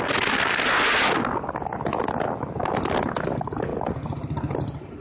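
Wind buffeting the microphone of a moving Royal Enfield Bullet motorcycle, dying down about one and a half seconds in. After that the single-cylinder engine can be heard running, with a few knocks as the bike rides over the rough dirt track.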